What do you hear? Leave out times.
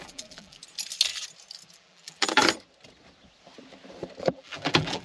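Keys jangling among a string of clicks, knocks and rattles as things are handled inside a parked vehicle's cab.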